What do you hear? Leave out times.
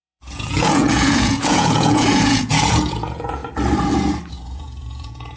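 Lion roaring.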